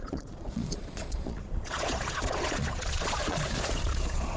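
Handling noise on a fishing kayak: scattered knocks and clicks over a low rumble, then from about two seconds in a steady rushing hiss.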